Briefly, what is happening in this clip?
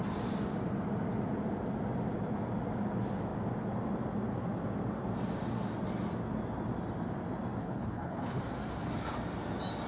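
NJ Transit Multilevel double-deck coaches rolling past close by, a steady rumble of steel wheels on rail. Short high-pitched wheel squeals and hisses come and go several times.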